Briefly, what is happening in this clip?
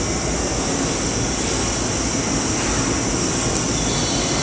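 Steady hum and hiss of a stationary electric train's on-board equipment, such as its air-conditioning fans and auxiliary power, running while the train stands at the platform.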